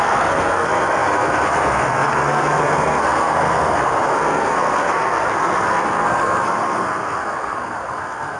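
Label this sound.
traffic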